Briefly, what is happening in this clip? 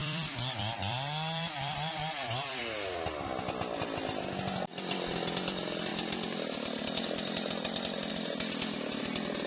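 Large Stihl two-stroke chainsaw running at high revs while cutting through the thick trunk of a felled rain tree.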